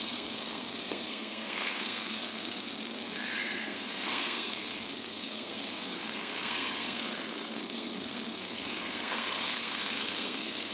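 Massage therapist's hands rubbing and sliding over bare skin in deep tissue strokes, a soft swishing hiss picked up close by the microphone that swells and fades in a slow rhythm, about once every two and a half seconds.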